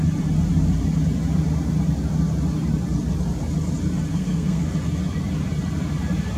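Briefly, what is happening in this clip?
Hitachi ZW310 wheel loader's diesel engine running steadily under load as the machine reverses, turns and drives into a sand pile, a low drone that swells a little at times.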